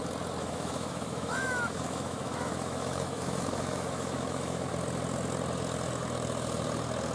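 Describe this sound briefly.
Mahindra 475 DI tractor's four-cylinder diesel engine running steadily as it drags a roller leveller through paddy mud.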